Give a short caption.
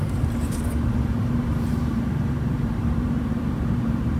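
Steady low room hum with a constant faint tone, and a few brief soft rustles of handling noise.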